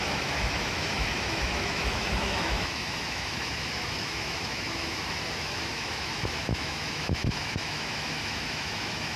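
Steady rushing of a waterfall pouring down a rock face into a pond. A few short low thumps come close together about six and a half to seven and a half seconds in.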